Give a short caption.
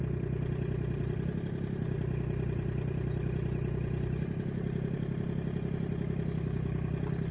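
Tractor engine running steadily at an even speed, with a few faint clicks over it.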